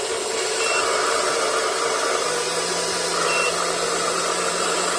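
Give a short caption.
Small electric motors and gearboxes of radio-controlled model trucks whining as they crawl through mud under load, a low hum starting and stopping with the throttle and a wavering whine over a steady hiss.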